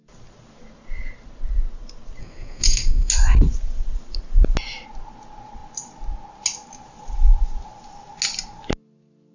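A metal orthodontic instrument clicks sharply against the braces a handful of times as elastic ligature modules go onto the lower brackets, over a low rumble of close handling noise. A faint steady whine joins about halfway through, and all of it cuts off abruptly near the end.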